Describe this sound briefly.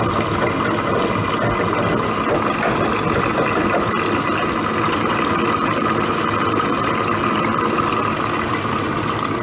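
Bosch Serie 4 VarioPerfect washing machine in its rinse cycle: a steady rush of water running in and sloshing in the drum, with a few brief splashes or knocks.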